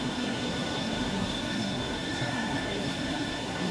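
Steady hum and hiss of room fans or air handling, with a few faint steady tones running through it.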